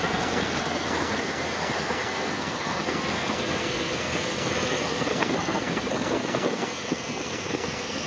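Ercoupe's piston engine and propeller idling steadily while the plane taxis, heard from inside the cockpit; the sound eases a little about seven seconds in.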